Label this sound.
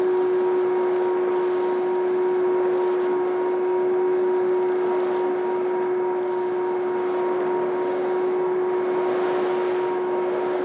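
vacuum cleaner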